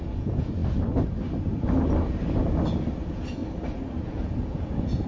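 Passenger train running along the track: a steady low rumble with a few light clicks from the wheels and rails.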